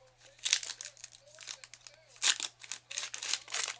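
Plastic-foil wrapper of a trading card pack crinkling and tearing as it is opened by hand, in short bursts. There is one about half a second in, then a denser run from about two seconds in.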